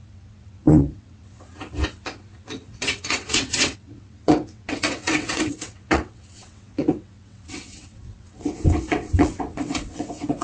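Drum hardware being fitted by hand to a bare wooden snare shell: a knock about half a second in, then small metal clicks, rattles and scrapes as lugs and screws are handled and put in place, busiest near the end.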